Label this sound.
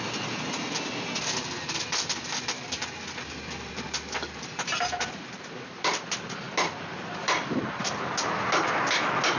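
hammer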